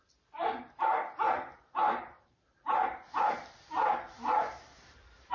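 Small dog barking repeatedly, about ten sharp barks in quick runs, starting about half a second in.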